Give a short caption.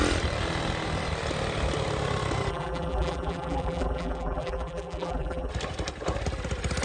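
A Piranha 140cc single-cylinder four-stroke engine in a Honda CT90 pulling away through its semi-automatic gears.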